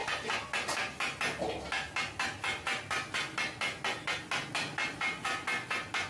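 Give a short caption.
Kothu parotta being chopped on a flat iron griddle with a steel blade-spatula.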